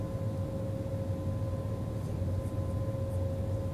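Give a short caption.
Steady cabin hum of an airliner standing on the ground: a low drone with a constant mid-pitched whine and a fainter, higher whine above it.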